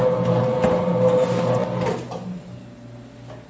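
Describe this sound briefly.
Commercial dough mixer running as its hook kneads bread dough in a stainless-steel bowl.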